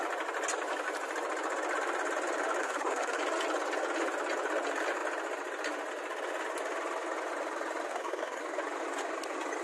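Eicher 380 tractor's diesel engine running steadily as it pulls a trolley loaded with earth, with a few faint clicks.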